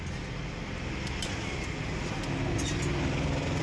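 Steady low rumble of road traffic, which grows somewhat louder in the second half. A steel ladle clinks lightly against the steel pot about one and a half seconds in.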